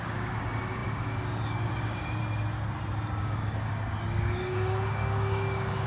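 Twin electric motors and propellers of an FMS Tigercat RC model plane whining overhead, a steady tone that steps up in pitch about four seconds in.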